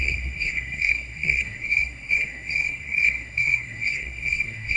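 Insect chirping: a steady high trill that pulses a little over twice a second, with a low steady hum beneath.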